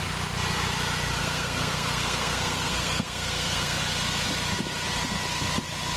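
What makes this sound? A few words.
car engine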